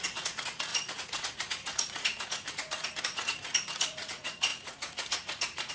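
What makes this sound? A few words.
cocktail shaker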